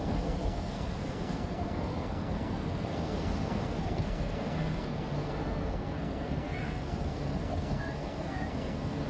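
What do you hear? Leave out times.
Steady rumble of a car's engine and tyres while it drives through a road tunnel, even and unbroken throughout.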